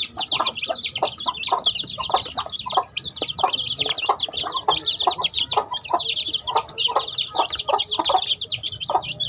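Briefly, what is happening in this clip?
A brood of chicken chicks peeping nonstop, many high chirps overlapping, with quick taps of beaks pecking at feed in a tray.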